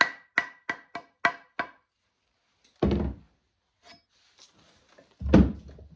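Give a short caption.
Wooden mallet tapping on a steel axe head fitted on a wooden handle.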